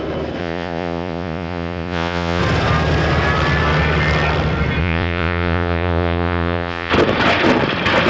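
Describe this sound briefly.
A-10 Thunderbolt II jet engines flying past.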